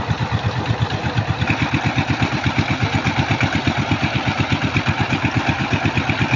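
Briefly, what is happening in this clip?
Single-cylinder diesel engine of a two-wheel power tiller running steadily with a fast, even thump, working its rotary tines through wet paddy mud.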